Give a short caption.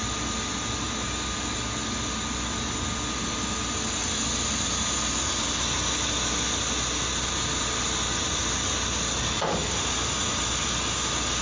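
Steady hiss and hum from a powered-up Kitamura vertical machining centre with a Fanuc CNC, not cutting.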